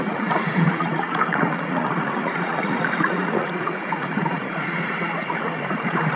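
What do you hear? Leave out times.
Underwater sound of a scuba dive, picked up by a camera in its housing.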